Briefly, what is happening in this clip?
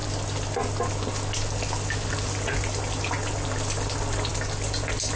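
Thick egusi soup simmering in a pot, its bubbles giving scattered soft pops and plops over a steady low hum.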